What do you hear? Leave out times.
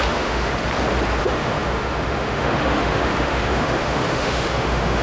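Small waves of an incoming tide lapping and washing over a flat sandy beach.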